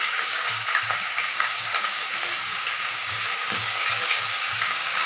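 Cubed raw potato sizzling as it goes into hot oil and ghee over a tempering of cumin seeds and green chillies in a nonstick kadai: a steady frying hiss with faint crackles.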